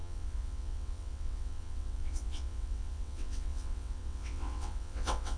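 Light clicks and taps of plastic toy cutlery on a plastic plate and toy food: a few scattered ones, then a quick cluster near the end. A steady low hum runs underneath.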